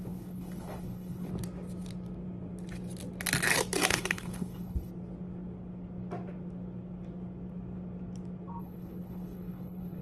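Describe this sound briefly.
Handling of a plastic pudding cup and a small sauce sachet.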